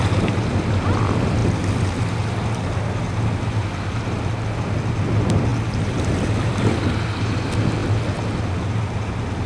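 Wind buffeting the microphone over choppy water, with small waves washing against a rock groyne and a steady low hum underneath.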